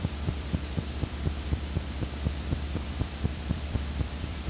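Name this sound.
electrical hum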